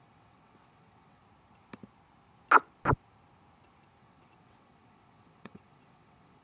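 Chess program's move sound: two sharp clicks about a third of a second apart as a capturing move is played on the board. A few fainter mouse clicks come before and after.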